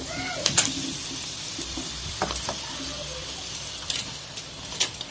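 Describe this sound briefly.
Battered squid pieces deep-frying in hot oil in a steel pan: a steady sizzle. Scattered sharp clicks come from metal tongs and a slotted spoon knocking against the pan and a steel colander as pieces are lifted out.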